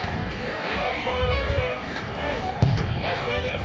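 Players and spectators shouting and calling out during an indoor soccer game, in a large echoing hall, with one sharp thud of the ball about two and a half seconds in.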